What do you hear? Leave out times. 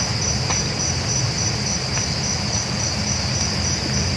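Crickets chirping steadily in the background, a continuous high trill with an even pulse, over a low steady hum.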